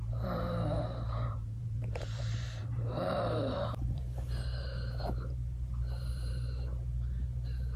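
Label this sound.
breathing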